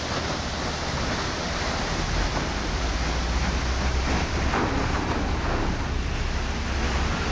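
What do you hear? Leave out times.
Steady rushing hiss of a tall waterfall, falling water and spray.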